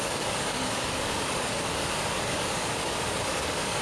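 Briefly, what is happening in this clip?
Mountain river rapids rushing over rocks: a steady, even sound of white water.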